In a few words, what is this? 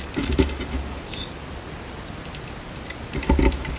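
plastic bag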